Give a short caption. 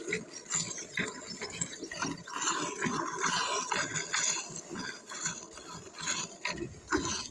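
Hand-milking: milk squirting in repeated quick jets into a foamy metal bucket, each squeeze giving a short hissing spurt.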